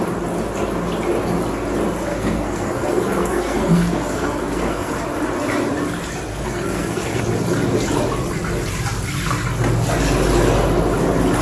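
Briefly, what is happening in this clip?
Handheld shower head spraying a steady stream of warm water onto a baby monkey and splashing into a plastic bathtub.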